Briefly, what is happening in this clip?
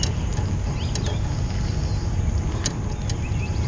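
Electric trolling motor on a kayak humming steadily.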